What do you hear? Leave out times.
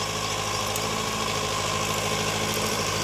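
Kubota MU5502 tractor's four-cylinder diesel engine running under load as it pulls a plough through dry soil.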